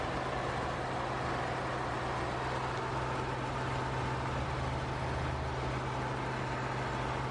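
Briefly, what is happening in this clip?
Ford F-150's 3.5-litre twin-turbo V6 idling steadily, heard close up under the open hood, with a rattling noise that the buyer thinks sounds like a belt.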